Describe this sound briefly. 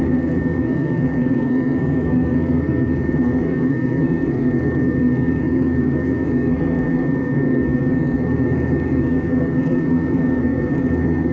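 Steady cabin noise of a jet airliner in flight: engine and airflow noise heard from inside the cabin, with a faint steady high whine over it.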